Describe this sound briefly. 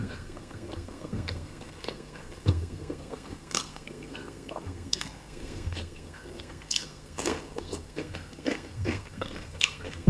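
A person eating close to the microphone.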